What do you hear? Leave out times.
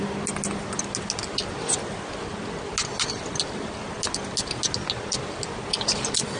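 Panasonic Lumix GH5 camera body being handled: sharp single clicks and quick runs of clicking as the articulating screen's hinge and the body's controls are worked, with some rustle from gloved fingers on the body.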